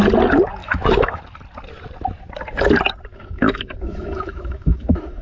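River water heard through a submerged camera: a splash as it goes under, then muffled gurgling with a few dull knocks.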